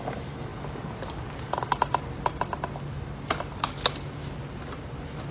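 Wheelbarrow load of compost being tipped out into a wooden raised bed, heard as clusters of light clicks and taps about two and three and a half seconds in, over a steady low hum.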